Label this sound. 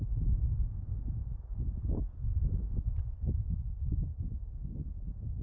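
rumble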